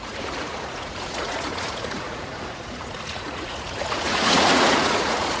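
Steady rushing noise like running water, swelling to its loudest about four seconds in and then easing off.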